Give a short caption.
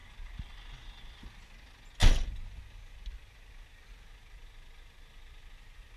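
Scania truck's diesel engine running.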